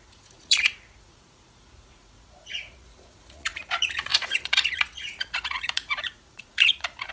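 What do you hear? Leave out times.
Budgerigars chirping and warbling in bursts of chatter, broken by several short, sharp, loud calls.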